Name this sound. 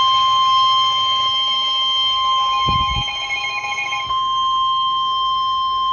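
weather radio alarm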